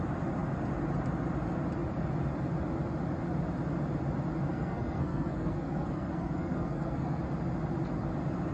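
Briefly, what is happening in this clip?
Steady cabin drone of a Boeing 737-700 in flight, the low rumble of its CFM56-7B engines and rushing airflow, heard from a window seat beside the wing.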